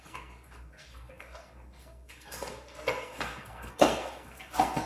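Pets gnawing on chew sticks: irregular crunches and clicks, the loudest about four seconds in.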